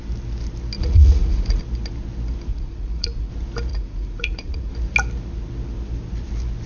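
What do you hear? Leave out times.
Handling noises from a 100 mL graduated cylinder being filled with water and held in a gloved hand: scattered small clicks and rustles, with a few soft knocks.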